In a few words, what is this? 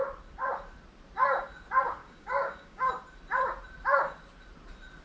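hunting dog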